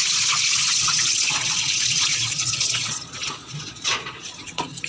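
Water pouring out of a tilted plastic tub of washed wheat grains and splashing onto a concrete floor, stopping about three seconds in. A couple of short knocks follow as the tub is handled.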